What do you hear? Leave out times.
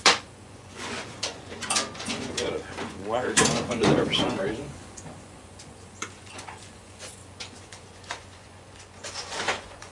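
Wire cutters snipping furnace wiring.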